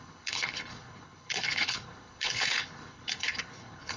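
Pages of a paperback Emergency Response Guidebook being flipped by hand: a series of short paper flicks and rustles, the loudest a little past two seconds in.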